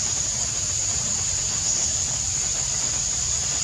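Steady high-pitched insect drone in the background, holding one pitch, with a low rumble underneath.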